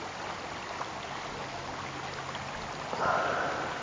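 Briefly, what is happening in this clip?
Steady wash of river water flowing and lapping around a canoe.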